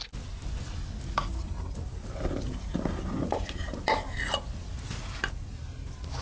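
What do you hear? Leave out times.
A large knife crunching through the crisp, pan-fried crust of a cheese-filled flatbread.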